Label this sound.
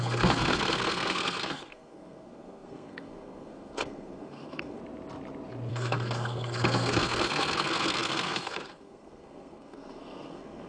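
sewing machine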